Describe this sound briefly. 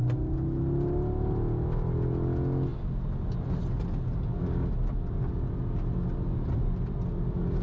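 Audi S3's turbocharged 2.0-litre four-cylinder, fitted with a Racingline turbo inlet and intake hose, heard from inside the cabin under hard acceleration. The engine note climbs through each gear and drops at each upshift, in several pulls, with a steady drone while cruising between them.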